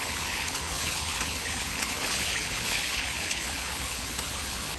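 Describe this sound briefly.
Fresh meat sizzling in hot oil in a pan: a steady hiss with scattered small pops.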